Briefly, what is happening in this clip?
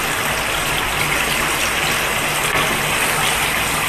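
Tomato masala sizzling steadily in oil in a frying pan as beef meatballs are added.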